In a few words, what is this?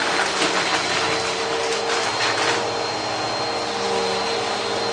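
vacuum cleaner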